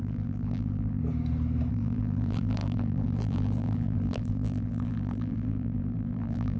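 Small clicks and faint crackles of bare speaker-wire strands being twisted together by hand, with one sharper click about halfway through, over a steady low hum.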